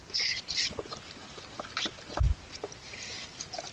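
Metal spoon stirring thick, porridge-like filling plaster in a bowl: short scrapes through the mix, a few light clicks of the spoon against the bowl, and one soft low knock a little past halfway.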